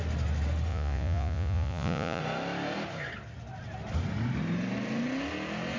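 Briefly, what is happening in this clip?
Car engines at a car show.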